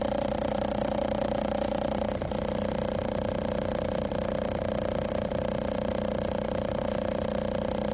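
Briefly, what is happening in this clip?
The Detroit Diesel Series 60 engine and Allison automatic transmission of a 2002 MCI D4500 coach, heard from inside the cabin while driving: a loud, steady drone with a held tone.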